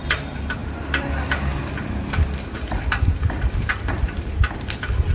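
Footsteps of someone walking on a paved lane, short sharp steps about twice a second, over a low rumble of wind on the microphone.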